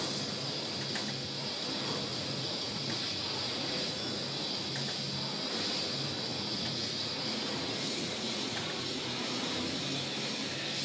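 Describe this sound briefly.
Concept2 rowing machine's air-resistance flywheel fan whirring as it is rowed, a steady hiss.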